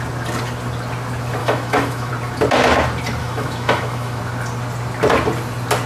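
Short plastic knocks and clicks as a power cord and plug are handled at the plastic reservoir of an aeroponic cloning machine, about half a dozen in all, the loudest about three seconds in, over a steady low hum.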